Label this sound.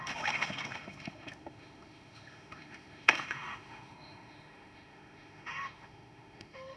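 fish splashing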